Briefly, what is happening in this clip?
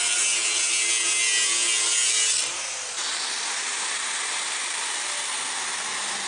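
Angle grinder with a cut-off disc slicing through the bronze sprues and feeders of a casting. Its motor pitch sags under load and recovers.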